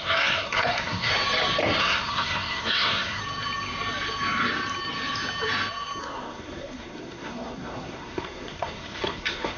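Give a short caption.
A scuffle on a wooden floor: shuffling, knocks and thuds as a boy is held down and roughed up, with short voice sounds among them.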